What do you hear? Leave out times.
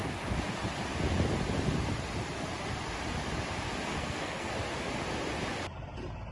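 Swollen, muddy floodwater river rushing and churning.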